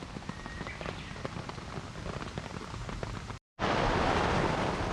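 Wood fire crackling in a steel fire stand, with a steady patter of rain. After a cut about three and a half seconds in, a much louder rushing hiss comes as air is blown into the fire through a fire-blowing pipe.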